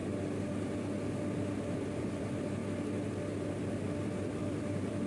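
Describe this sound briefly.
Steady machine hum with a few fixed tones over a low haze.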